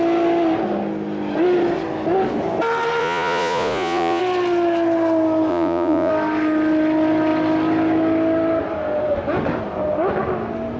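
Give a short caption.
Ferrari XX Programme track cars' V12 engines at high revs going by on circuit: a continuous high-pitched engine scream that rises and falls as the cars shift gear.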